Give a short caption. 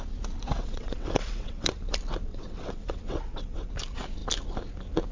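A person biting and chewing crunchy chocolate chip cookies, with many sharp, irregular crunches throughout.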